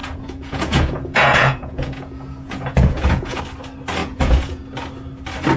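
Plastic body pieces of a Losi 5T RC truck being handled and fitted: a run of light clicks and knocks, a short scraping rustle about one and a half seconds in, and a louder thump about three seconds in, over a faint steady hum.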